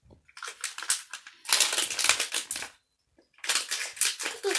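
Toy packaging being opened by hand: crinkling and tearing in rough bursts, with a short pause about halfway through.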